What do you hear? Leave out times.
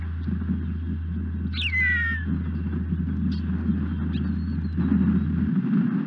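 High whistled bird chirps, a few at a time, several sweeping sharply down in pitch, over a steady low rumble.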